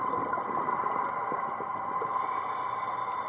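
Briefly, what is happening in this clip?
Underwater ambient noise.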